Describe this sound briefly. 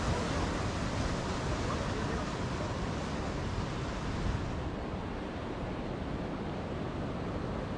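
Ocean surf washing and breaking against the rocks of a jetty, a steady rushing noise with some wind on the microphone.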